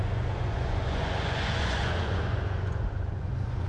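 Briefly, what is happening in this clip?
Steady engine and wind noise of a moving motorbike.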